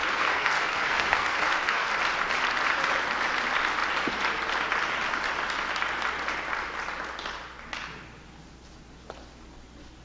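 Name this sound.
audience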